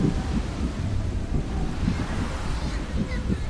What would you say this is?
2023 New Year Celebration on Pattaya Beach with Loud Fireworks, recorded with Audio Technica USB audio interface and de-clipped with iZotope RX 8.
explosion, new-year, boom, fireworks, beach